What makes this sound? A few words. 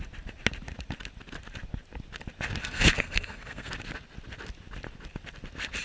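fly reel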